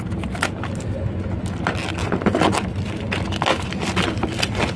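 Plastic wrap and a paper seal being torn and crinkled by hand while unwrapping a sealed earbud box: scattered soft crackles with two sharper snaps, the louder one about three and a half seconds in.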